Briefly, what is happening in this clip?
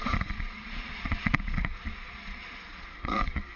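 Motocross bike engine revving up and down as it is ridden round a dirt track, pitch climbing as it accelerates and dropping off between climbs, with wind buffeting the microphone.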